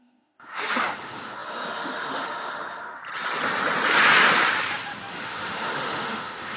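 Recorded sea surf: waves washing and breaking, starting about half a second in, swelling to a loud crash about halfway through and cutting off suddenly at the end.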